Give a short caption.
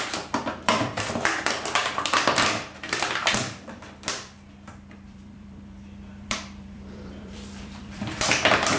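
A dog chewing and crushing an empty plastic water bottle: several bursts of rapid crackling and crinkling plastic, separated by short pauses.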